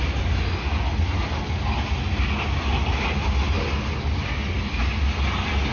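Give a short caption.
Freight cars of a mixed freight train rolling past close by.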